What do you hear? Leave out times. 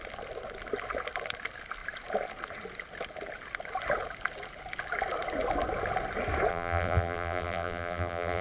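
Water moving and gurgling around an underwater camera, heard from below the surface, with scattered sharp clicks throughout.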